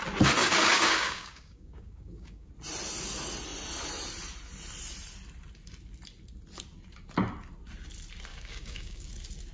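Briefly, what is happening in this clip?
Close-up handling sounds as star glitter and small sequins are shaken out of cut rubber balloons into a bowl of wet slime base: irregular rustling, crackling and pattering.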